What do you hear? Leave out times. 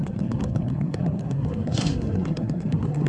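Panoramic Mont Blanc gondola cabin running along its cable at full speed, heard from inside the cabin: a steady low rumble with a faint hum.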